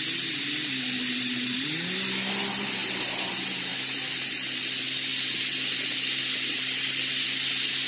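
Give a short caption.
Small battery-powered camping blower running steadily, pushing air through its rubber nozzle into an air mattress valve. The sound is a constant motor whine with rushing air, unchanged throughout.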